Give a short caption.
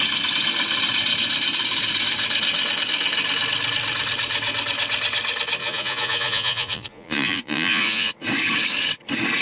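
Lathe gouge cutting into a spinning apple wood bowl blank, a continuous rough scraping of wood shavings with the lathe running.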